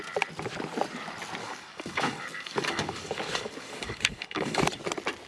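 Hurried footsteps on a grated dock walkway, mixed with scraping, knocking and rustling from a handheld camera being carried along, with sharper knocks about four and five seconds in.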